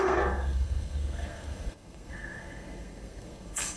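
A sharp knock as an aluminium drinks can is set down on a wooden table, with a short metallic ring that fades within about half a second, followed by faint handling of the glass.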